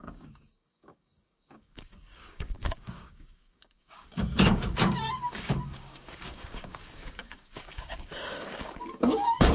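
A vehicle door being opened and the camera being handled as the camera operator gets out, with several thumps and knocks. A short squeak is heard a little past the midpoint and again near the end.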